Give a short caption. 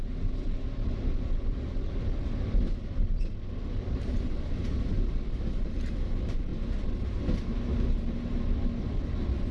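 Double-decker bus in motion, heard from inside: a steady low rumble of engine and road noise, with the engine drone rising and falling slightly in pitch.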